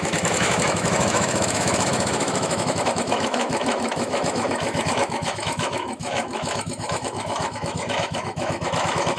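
Royal Enfield Bullet single-cylinder engine running with a fast, even clatter, a noise that the mechanic places inside the clutch housing and links to a starter (self) fault.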